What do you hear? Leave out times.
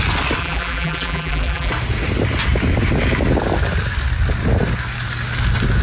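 Steady low rumble of a small open vehicle rolling slowly along a paved drive, with wind noise on the microphone and a few light knocks.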